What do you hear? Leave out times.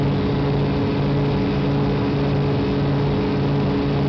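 Jet airliner's turbofan engine heard from inside the passenger cabin in flight: a steady, loud drone made of a constant low hum with an even rushing hiss over it.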